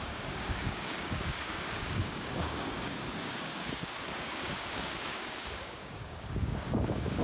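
Small sea waves washing and lapping over the shallows, a steady surf hiss. About six and a half seconds in it turns louder and gustier: wind buffeting the microphone with waves splashing over a concrete slipway.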